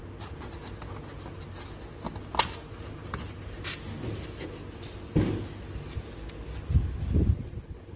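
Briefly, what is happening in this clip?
Handling sounds from an old Snap-on KRA-229 sheet-metal socket-set box as its moulded tray insert is lifted out: scattered light clicks and taps.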